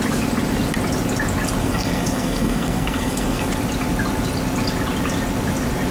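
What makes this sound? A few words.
room tone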